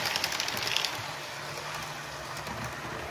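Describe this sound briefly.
HO-scale Fleischmann ICE 2 model train, fitted with a Faulhaber coreless motor, running smoothly along the track with a steady rolling rattle and fast fine clicking from its wheels on the rails.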